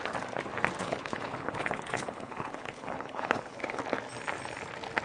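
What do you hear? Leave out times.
Mountain bikes riding past on a dirt and gravel trail: tyres crunching over stones with rattling and clicking from the bikes.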